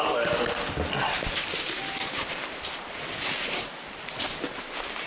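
A man's voice briefly at the start, then faint rustling with a few sharp clicks.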